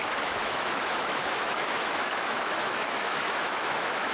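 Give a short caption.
Shallow, rocky mountain creek rushing over stones close by: a steady wash of moving water, with feet sloshing through it as a person wades across barefoot.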